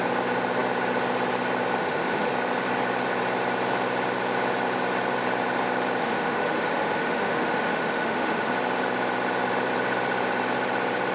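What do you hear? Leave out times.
Light single-engine airplane's engine and propeller droning steadily, heard inside the cockpit.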